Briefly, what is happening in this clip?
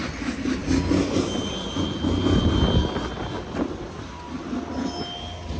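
Heavy machinery running with a loud rumble, with short high metallic squeals coming and going.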